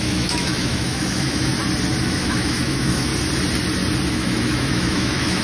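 Steady rushing noise with a low hum from the ventilation over a hibachi griddle, mixed with food sizzling on the hot griddle.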